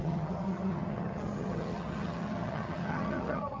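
Engines of several autocross cars racing on a dirt track, a steady mixed drone whose pitches shift only slightly.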